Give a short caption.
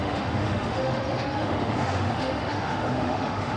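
Steady outdoor ambience of voices in the background over a low mechanical hum.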